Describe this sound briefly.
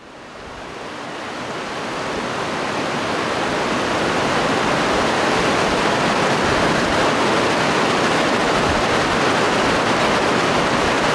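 Fast, shallow mountain stream rushing over stones, a steady rush of white water.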